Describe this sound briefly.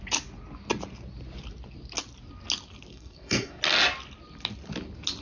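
Close-up eating sounds: a mouth chewing and slurping spicy instant noodles, with many short, wet mouth clicks.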